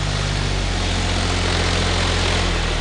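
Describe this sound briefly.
John Deere tractor's diesel engine working under load with a stubble plough, growing louder as it approaches.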